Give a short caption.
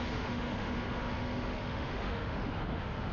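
Steady noise of a motorcycle ride through city traffic.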